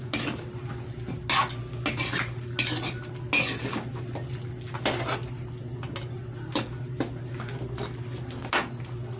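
Metal spoon stirring braised pork pieces in a metal wok: irregular scrapes and clinks of metal against the pan, the loudest a little under three and a half seconds in, over a low steady hum.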